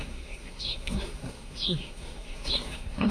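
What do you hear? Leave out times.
Domestic pigs grunting in quick rhythmic runs.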